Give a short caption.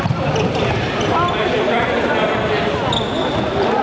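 Sneakers squeaking and feet pounding on a hardwood gym floor during fast indoor play, with players' shouts echoing around the large hall.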